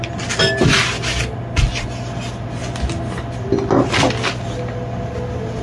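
Clay-working handling sounds: a loop tool scraping and rubbing on the clay box for about a second, then a sharp knock about four seconds in as the wooden-handled tool is put down on the bench and the box set on the banding wheel, followed by brief scraping.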